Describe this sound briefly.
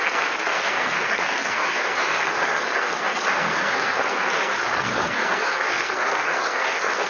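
Audience applauding.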